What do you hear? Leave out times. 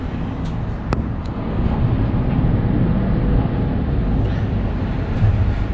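Emirates Air Line cable car cabin in motion on its rope.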